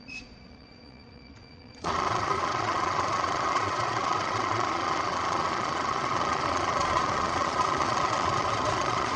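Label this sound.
roll forming machine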